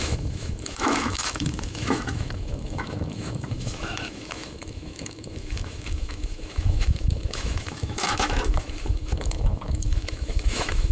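Gloved hands handling and stuffing a raw whole chicken on a wooden cutting board: soft rustling with a few sharp clicks and knocks, the loudest about eight seconds in.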